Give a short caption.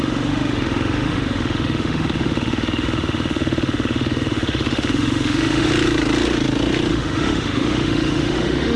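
Dirt bike engine running while riding a trail, its note wavering up and down with the throttle and never dropping out.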